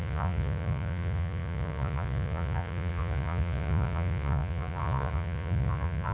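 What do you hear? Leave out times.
A vehicle driving along a dirt and gravel road: a steady low engine and road rumble, with frequent irregular rattles and knocks from the rough, stony surface.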